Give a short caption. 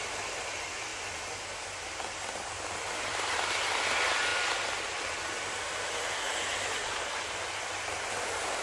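00 gauge model train running on sectional track, its small electric motor and wheels rattling steadily.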